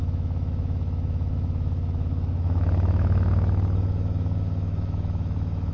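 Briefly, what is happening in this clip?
Harley-Davidson Milwaukee-Eight 117 V-twin running through TAB Performance slip-on mufflers while riding at a steady cruise.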